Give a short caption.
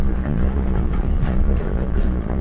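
Alstom Coradia iLint hydrogen fuel-cell train running along the line, heard from aboard: a steady low rumble of wheels and running gear with scattered light clicks.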